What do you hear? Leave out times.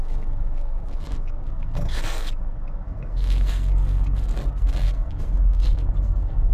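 Interior noise of a Nissan sedan on the move.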